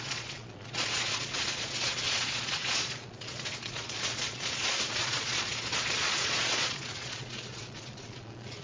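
Packaging of a hair-extension bundle crinkling as it is handled, in several loud bursts over about seven seconds, then quieter rustling near the end.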